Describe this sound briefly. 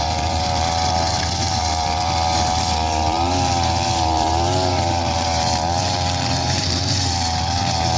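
Backpack brush cutter fitted with both a nylon string head and a steel blade, its engine running steadily as it is swung quickly through weeds and mugwort. The engine pitch wavers slightly as the head cuts.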